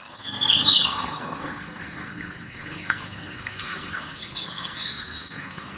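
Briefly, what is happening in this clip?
Outdoor ambience of birds chirping over a steady high insect chorus, faint throughout.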